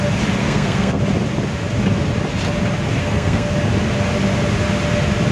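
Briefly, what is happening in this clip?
Steady low mechanical rumble of heavy mining-plant machinery or engines.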